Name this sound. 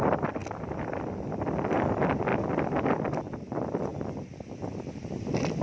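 wind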